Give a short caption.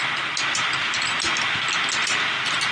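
Typing on a computer keyboard: a run of irregular keystroke clicks as a short sentence is typed.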